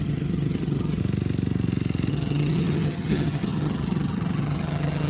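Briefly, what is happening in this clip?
Dirt bike engines running on a supercross track, revving up and down with the throttle and gear changes.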